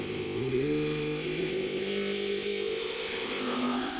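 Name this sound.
motorcycle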